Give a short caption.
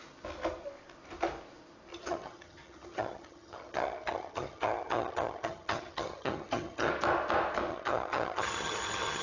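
Knife chopping chocolate bars on a wooden cutting board.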